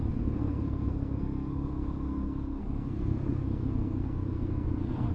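Suzuki DR-Z400 supermoto's single-cylinder four-stroke engine running steadily on the move, with wind rush over it; the engine note changes about three seconds in.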